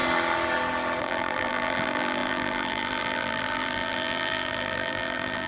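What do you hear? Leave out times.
Paramotor engine and propeller running steadily overhead with an unchanging pitch.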